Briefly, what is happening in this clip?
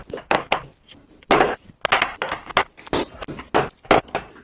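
Mallet blows on a wood chisel, chopping waste wood out of a joint.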